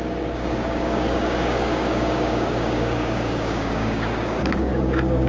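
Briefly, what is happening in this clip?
Steady hiss with a low mechanical hum.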